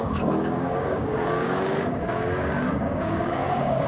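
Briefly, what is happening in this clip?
Cars doing burnouts and donuts: engines revving up and down over and over, with tyres squealing and skidding on the asphalt.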